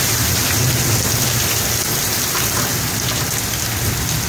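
Heavy rain pouring down and splashing on a flooded road, with scattered close drips ticking. A low rumble swells about a second in and fades over the next couple of seconds.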